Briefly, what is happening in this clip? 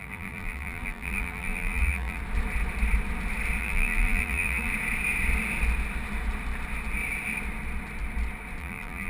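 Mountain bike rolling over a gravel fire road: tyre crunch and bike rattle, with gusty wind rumble on the camera microphone.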